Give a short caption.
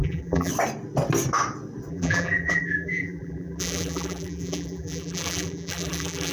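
Dishwashing clatter at a stainless-steel sink: knocks of a plastic bottle and cup as dish soap is poured and mixed.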